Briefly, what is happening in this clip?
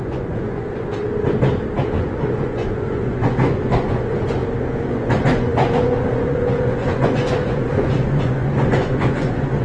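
Ryutetsu 5000-series electric train running.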